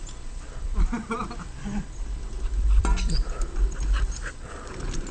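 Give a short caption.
A dog making a few short vocal sounds, over a steady low rumble.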